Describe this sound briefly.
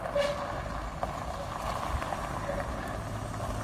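Pickup truck towing a 40-foot shipping container on a dolly trailer across gravel: a steady engine and rolling rumble with a few scattered clicks and rattles.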